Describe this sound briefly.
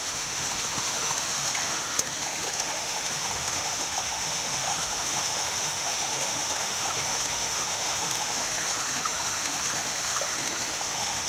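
Small snow-melt brook babbling over rocks and gravel.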